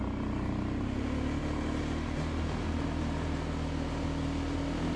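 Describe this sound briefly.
ATV engine running steadily while riding along, its pitch shifting a little with speed, over steady road noise.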